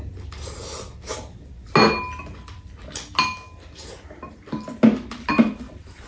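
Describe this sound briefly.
Spoons and chopsticks clinking and scraping against ceramic bowls during a meal.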